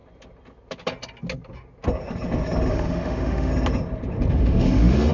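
A few clicks, then about two seconds in the Piaggio Ape 50's small two-stroke engine starts and runs, getting louder near the end as it revs.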